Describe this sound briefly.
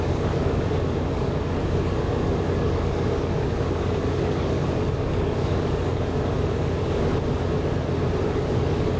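The four Wright R-1820 Cyclone nine-cylinder radial engines of a Boeing B-17G Flying Fortress running steadily. It is a loud, even drone heard from inside the fuselage.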